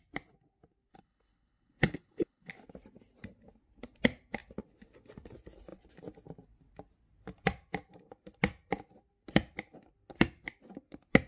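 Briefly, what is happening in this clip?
Handheld stapler punching staples into corrugated cardboard.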